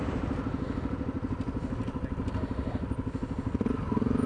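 Honda dual-sport motorcycle's single-cylinder engine running at low revs as the bike comes to a stop, a steady even pulsing beat. There is a brief louder rise near the end.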